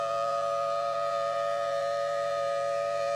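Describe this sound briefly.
Federal Thunderbolt 1003 civil-defense siren sounding a steady alert tone, a chord of several pitches held without rising or falling. Because its rotator is broken, the horn stays fixed in one direction rather than sweeping, so the sound does not wax and wane.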